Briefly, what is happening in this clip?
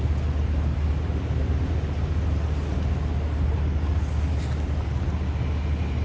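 Steady low rumble of a superyacht's engines as it moves slowly through the harbour.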